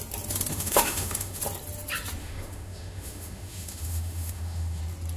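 Small trapped bird fluttering its wings against a window pane and sill, a quick rapid flapping with a sharp tap about a second in, then fainter fluttering.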